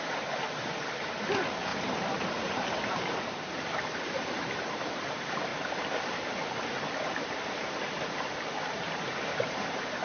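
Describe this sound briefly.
Water of a small spring-fed river flowing steadily.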